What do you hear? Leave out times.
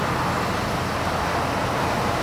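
Diesel engines of asphalt paving machinery, a road paver and asphalt trucks, running steadily.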